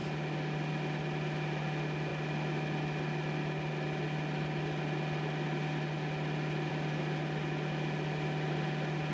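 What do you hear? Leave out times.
Thermo King SB-210 trailer refrigeration unit running steadily, its diesel engine and compressor giving a constant deep hum with steady higher tones, the unit cooling strongly.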